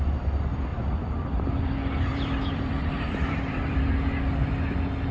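Diesel truck engine idling: a steady low rumble with a constant hum that firms up about one and a half seconds in.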